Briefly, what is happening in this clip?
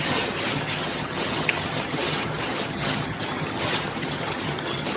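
Footsteps on dry fallen leaves and grass, an irregular patter of soft steps over a steady hiss.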